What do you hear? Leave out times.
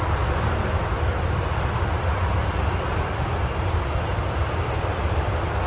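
Boeing 737-200's Pratt & Whitney JT8D jet engines, a steady rumble as the airliner rolls out down the runway after touchdown.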